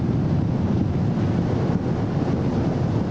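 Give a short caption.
Ski boat running steadily at towing speed: engine noise mixed with rushing water and wind buffeting the microphone.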